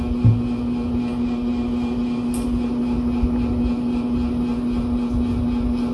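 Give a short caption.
Steady electrical hum from a running appliance, over a low rumble.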